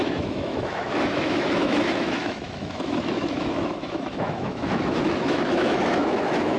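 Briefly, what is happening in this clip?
Wind rushing over the microphone of a point-of-view camera during a run down a snow slope, mixed with the scrape of the rider's edges on the snow.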